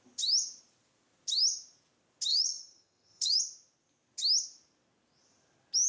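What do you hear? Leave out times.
Male sunbird singing.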